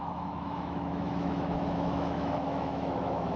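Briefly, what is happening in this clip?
Western Star concrete mixer truck passing at highway speed: a steady diesel engine drone with tyre and road noise.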